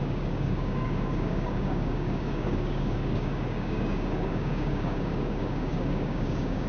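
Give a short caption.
Hong Kong double-decker electric tram running along its rails, heard from on board.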